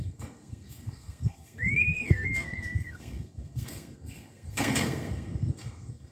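A whistled tone that rises, then wavers and falls, lasting about a second and a half. Short knocks and a low rumble sound throughout, with a brief burst of noise about five seconds in.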